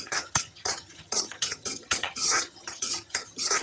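Metal spoon scraping and clinking against an iron kadhai while stirring food frying in oil, in quick repeated strokes, with a sharp clink about half a second in.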